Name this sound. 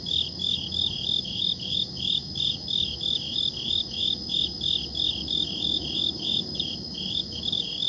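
insect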